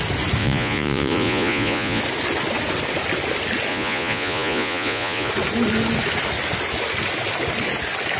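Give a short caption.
Water pouring steadily from a long row of spouts in a stone wall and splashing onto the ground and onto a person washing under them.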